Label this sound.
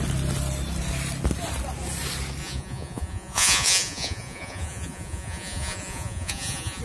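air rifle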